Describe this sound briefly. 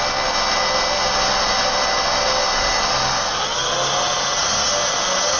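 Cordless drill boring into an aluminum rod held in a vise.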